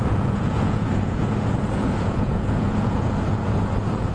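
Honda XRE 300 single-cylinder four-stroke engine running steadily at highway cruising speed, around 100 km/h, with a steady hum of wind and road noise over it.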